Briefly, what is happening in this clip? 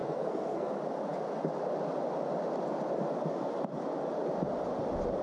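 Steady rushing of a creek flowing beside the trail.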